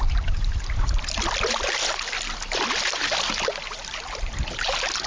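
Hooked golden dorado thrashing at the river surface close to the boat: several irregular splashes over a low rumble that fades after about a second and a half.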